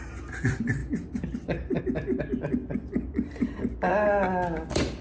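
Laughter: a run of short chuckles, about four or five a second, breaking into a longer drawn-out laugh about four seconds in. A few sharp clicks near the end.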